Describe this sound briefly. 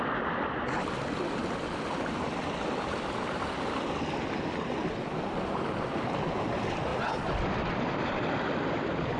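Canyon stream rushing over rocks: a steady wash of water, with a few knocks scattered through it.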